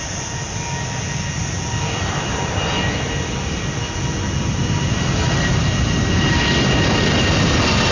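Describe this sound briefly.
Airbus A330-900neo's Rolls-Royce Trent 7000 turbofans at takeoff power as the airliner rolls down the runway and lifts off.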